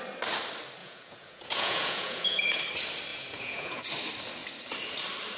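Badminton rally in a reverberant sports hall: several sharp racket strikes on the shuttlecock, with short high squeaks of shoes on the wooden court floor in the middle seconds.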